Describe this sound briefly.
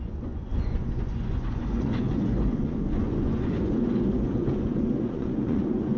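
Solar-powered electric miniature railway train running along its narrow-gauge track.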